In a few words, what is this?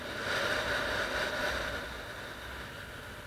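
wind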